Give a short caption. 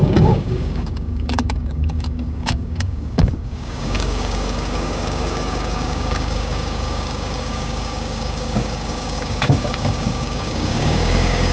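Car sounds.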